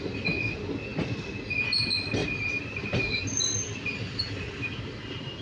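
Passenger train coaches rolling slowly into a station: a low rumble with thin, high metallic squealing from the wheels as the train slows on arrival. Three sharp clacks come about a second apart midway, the middle one the loudest.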